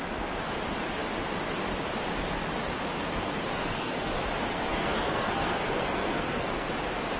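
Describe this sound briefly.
Ocean surf washing steadily onto a sandy beach.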